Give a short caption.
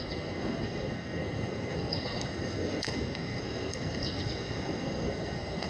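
A songbird calling outdoors.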